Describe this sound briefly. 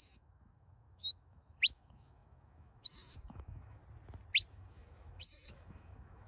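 A sheepdog handler's whistle commands to a working dog.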